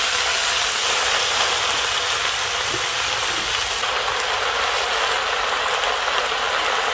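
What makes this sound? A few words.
frying food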